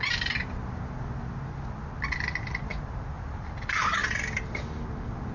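Raccoon chittering in three short raspy bursts, the loudest about three and a half seconds in.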